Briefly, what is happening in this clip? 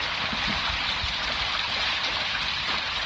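African sharptooth catfish (Clarias gariepinus) thrashing and splashing at the surface of a tarpaulin pond in a feeding rush as feed is scattered onto the water.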